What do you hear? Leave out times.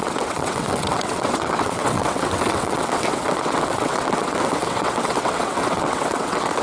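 Steady rain falling, with many small drop ticks through an even hiss.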